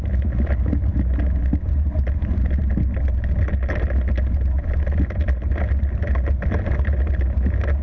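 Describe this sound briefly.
Hobie 20 catamaran sailing fast on one hull: loud, steady rush of wind buffeting the microphone and water tearing along the hull, with a steady hum running underneath.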